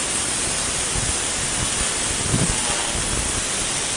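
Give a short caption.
Angle grinder with a cut-off disc cutting through rectangular steel tubing: a steady hiss of the abrasive disc grinding through the metal.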